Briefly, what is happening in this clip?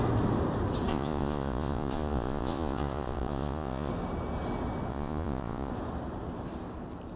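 City street traffic heard from a moving e-scooter.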